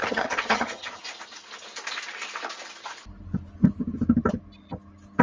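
Dogs eating off plates: a dense crackle of small wet chewing and licking clicks. About three seconds in it changes abruptly to a low steady hum with a few sharp taps on a countertop.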